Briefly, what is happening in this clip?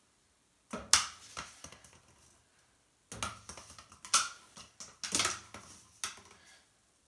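Empty cardboard toilet paper rolls thrown at a small plastic wastebasket, landing and bouncing on the floor and against the bin.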